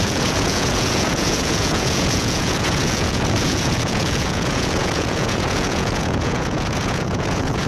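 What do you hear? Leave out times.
Honda CRF 250 Rally motorcycle riding at road speed, its single-cylinder engine running under loud, steady wind rushing over the bike-mounted phone's microphone.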